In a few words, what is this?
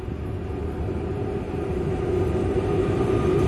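freight train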